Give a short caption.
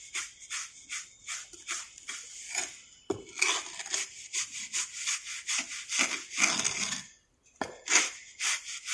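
Strickle bar scraping across freshly rammed moulding sand in a moulding box, striking off the excess to level the surface.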